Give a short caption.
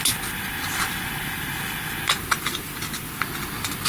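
Small sharp clicks and taps at irregular intervals: thin plastic kit pieces being handled and pressed together by hand.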